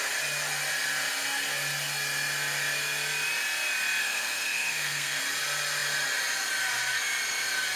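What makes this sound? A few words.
circular saw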